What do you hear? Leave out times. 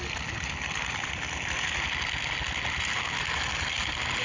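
Small plastic toy autorickshaw's wheels rolling and scraping along a rough concrete wall as it is pushed by hand.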